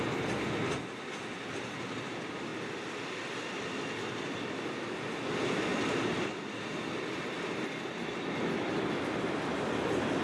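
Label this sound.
freight train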